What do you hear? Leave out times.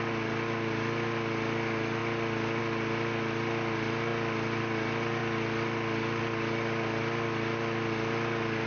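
Craftsman lawn mower's Briggs & Stratton engine running steadily at one constant speed.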